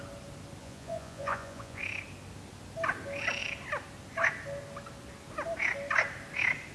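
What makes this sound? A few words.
frog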